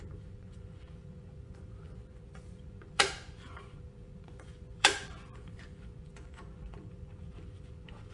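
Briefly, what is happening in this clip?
Sharp clicks and knocks of tools and metal parts being handled at a pump's shaft coupling.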